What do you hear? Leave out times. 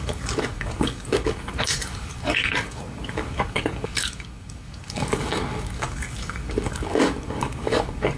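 Close-miked biting and chewing of a deep-fried sushi roll with a crisp fried coating: crackly crunches and wet chewing clicks, with several spells of louder crunching as fresh bites are taken.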